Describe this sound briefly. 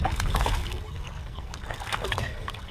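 Creek water splashing and sloshing as a hooked trout thrashes at the surface and is released.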